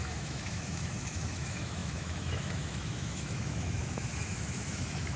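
Fountain jets spraying into an ornamental pool: a steady hiss of falling water, under a fluctuating low rumble of wind buffeting the microphone.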